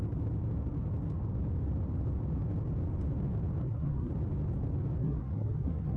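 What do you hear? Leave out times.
A car driving at steady speed: a loud, even low rumble of road and engine noise.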